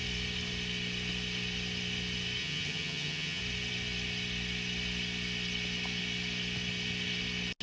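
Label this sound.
hum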